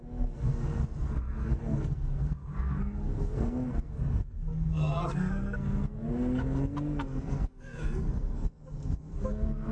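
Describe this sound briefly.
Ford Mustang 5.0 V8 heard from inside the cabin while driven hard through a cone course: the engine revs rise and fall over and over, and the tires squeal in the turns, a few times through the run.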